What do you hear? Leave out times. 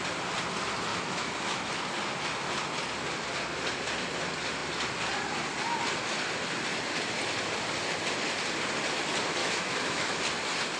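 Steady, dense clatter of many power looms running together in a weaving hall.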